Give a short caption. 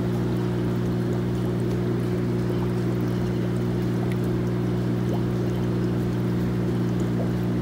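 Aquarium filter return water pouring steadily into a stingray tub, over a constant low hum from the pump.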